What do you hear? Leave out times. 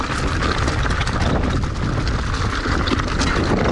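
Wind rumbling on the camera's microphone while an electric mountain bike is ridden over rough trail, with the bike rattling throughout.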